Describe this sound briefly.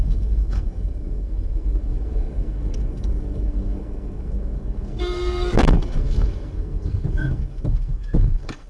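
Dash-cam sound of a car on the road.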